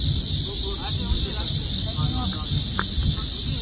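Steady high-pitched insect chorus over a low rumble, with faint distant shouts of players.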